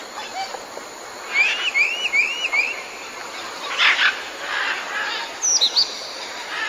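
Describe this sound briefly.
Several songbirds calling over a steady background hiss: rapid chirps, short trills and falling whistles.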